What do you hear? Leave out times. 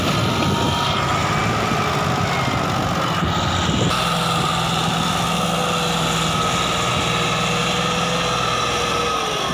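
Massey Ferguson 260 tractor's three-cylinder diesel engine running hard under load as it strains to pull a loaded trolley through loose soil.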